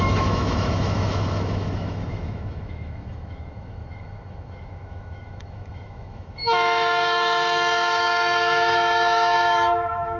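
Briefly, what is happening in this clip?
A freight train of tank wagons passing close behind an EMD diesel-electric locomotive.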